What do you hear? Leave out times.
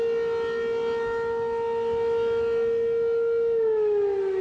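ACA P-15 Penetrator rotating electromechanical warning siren sounding its steady alert tone, swelling and fading as the horn turns.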